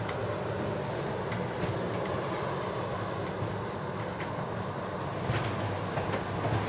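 Steady engine rumble with a rushing hiss over it: airfield apron noise. It cuts off abruptly near the end.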